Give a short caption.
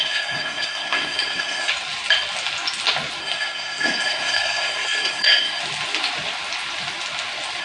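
Moong dal (green gram) batter fritters deep-frying in hot oil in a wok: a steady fine sizzle with scattered pops and clicks.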